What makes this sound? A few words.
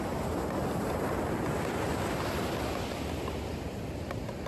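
practice pad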